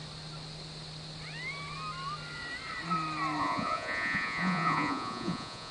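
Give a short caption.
Bull elk bugling, the rutting call.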